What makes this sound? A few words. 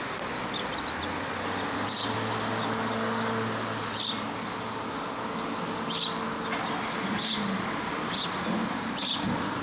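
outdoor ambience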